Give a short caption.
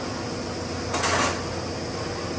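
Metalworking machinery running with a steady hum in a steel workshop, broken by sharp metal bangs and clanks.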